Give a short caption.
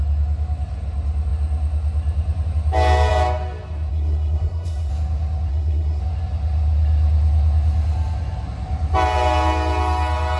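Diesel freight locomotive air horn sounding two long blasts, a short one and a final long one, the standard signal for approaching a grade crossing, over the low rumble of the locomotives' diesel engines as the train pulls away.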